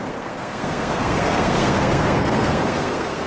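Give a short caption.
Rushing sea surf and wind.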